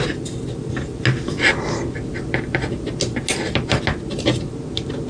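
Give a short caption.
Carbon fibre drone frame plates handled by hand: irregular light clicks, taps and scrapes as the parts are fitted and set down.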